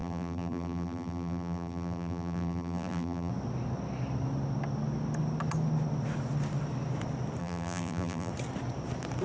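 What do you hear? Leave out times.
Insects, crickets, trilling steadily at one high pitch, with a few small clicks and rustles of gear being handled in the grass.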